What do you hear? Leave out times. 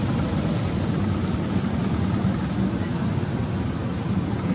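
Outdoor ambience.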